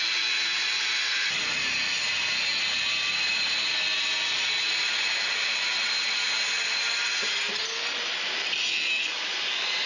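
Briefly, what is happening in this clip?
A power tool cutting a stainless steel flat bar: a loud, continuous, high-pitched grinding whine whose pitch sags slightly now and then as the cut loads the motor.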